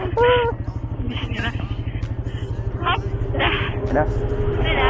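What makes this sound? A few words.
motorcycle engine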